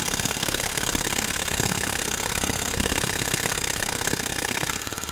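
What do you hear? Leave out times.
Small film-transport mechanism of an 8mm movie camera or projector running.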